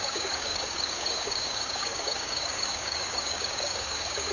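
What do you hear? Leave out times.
Pedernales River water running steadily, with crickets chirping in a continuous high, finely pulsing chorus over it.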